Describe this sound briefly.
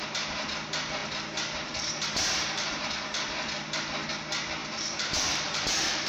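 Antique hopper-cooled stationary gas engine running, firing in a rapid, steady string of loud knocks.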